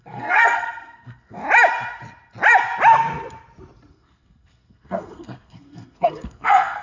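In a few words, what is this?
dog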